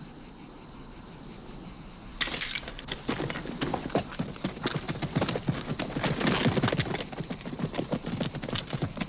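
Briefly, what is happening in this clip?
Insects chirring steadily in dry country.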